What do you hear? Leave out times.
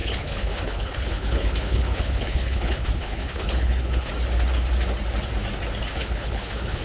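Spring rain falling on a pressure-treated wooden deck: a steady patter with many separate drop taps, over a low rumble that swells and fades.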